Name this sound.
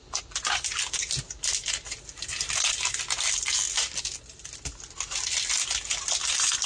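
foil wrapper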